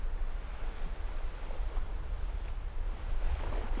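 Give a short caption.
Sea waves washing against a rocky shore, with wind rumbling on the microphone.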